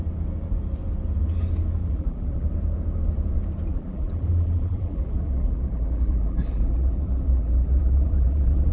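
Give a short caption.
Car driving, with a steady low rumble of engine and tyres.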